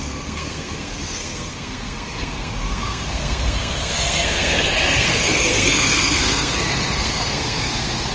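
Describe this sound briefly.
City road traffic: steady street noise.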